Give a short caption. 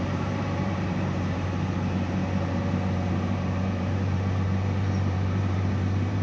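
Tata Hitachi 200-class crawler excavator's diesel engine running steadily as the machine works itself down off a low-bed trailer.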